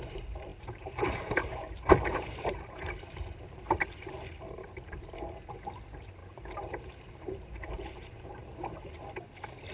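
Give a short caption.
Paddling a Libra tandem sea kayak through choppy water: paddle blades dipping and pulling, and small waves slapping and splashing against the bow.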